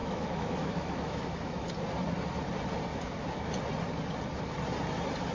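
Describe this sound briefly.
Heavy rain pelting the roof and windows of a parked car, heard from inside the cabin as a steady hiss, with a few soft chewing and mouth sounds from someone eating fried cheese curds.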